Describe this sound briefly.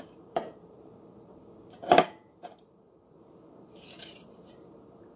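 A metal utensil clinking and knocking against an open tin can of jackfruit while pieces are taken out: about seven sharp, irregular clicks.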